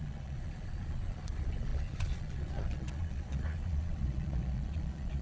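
A car's engine and tyres making a steady low rumble as it drives slowly along a road, with a couple of faint clicks about one and a half seconds in.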